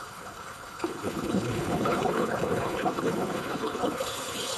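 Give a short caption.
Scuba diver breathing through a regulator underwater.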